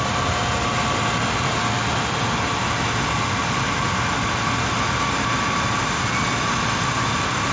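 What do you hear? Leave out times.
Steady outdoor hum and hiss with a faint high whine, holding one level throughout with no pass-by rise or fall.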